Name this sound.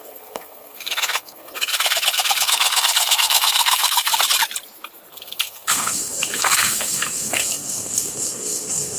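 hand saw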